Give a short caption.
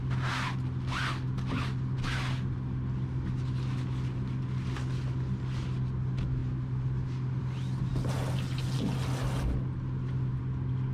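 A steady low hum from a motor or appliance.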